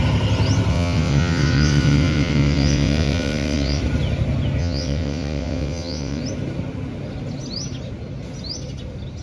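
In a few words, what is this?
bird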